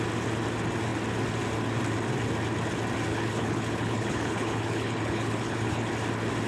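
Air conditioner running, a steady low hum with even fan noise over it.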